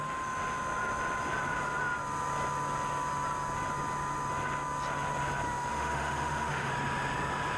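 Brushless electric motor and propeller of an E-flite Apprentice S 15e RC trainer plane in flight, heard from its onboard camera: a steady whine whose pitch sags slightly, with air rushing past.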